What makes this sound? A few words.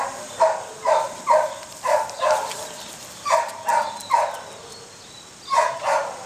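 dog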